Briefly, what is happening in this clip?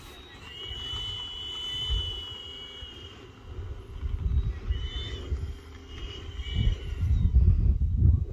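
80mm electric ducted fan of a Freewing Avanti S RC jet whining as it taxis.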